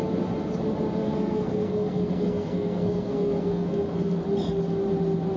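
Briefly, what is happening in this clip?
Airbus A320-214's jet engines heard from inside the cabin: a steady hum with two tones that sink slowly in pitch as the aircraft rolls along the wet ground.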